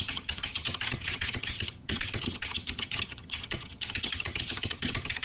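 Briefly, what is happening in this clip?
Fast, continuous typing on a mechanical keyboard.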